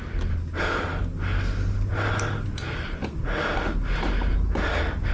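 A person breathing hard, about one breath a second, over a steady low rumble.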